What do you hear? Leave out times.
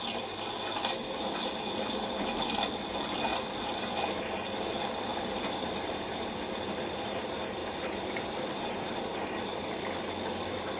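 Miele Professional PW6055 washing machine filling with water during its prewash.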